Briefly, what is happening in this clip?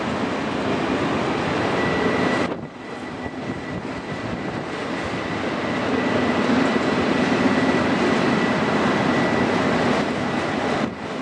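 Freight train of autorack cars rolling past close by: a steady, loud rush of steel wheels on rail.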